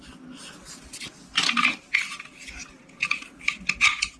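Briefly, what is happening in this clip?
Packaging being opened by hand.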